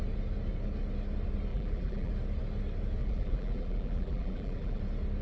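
Steady low hum of a car idling, heard from inside the cabin, with one constant low tone running through it.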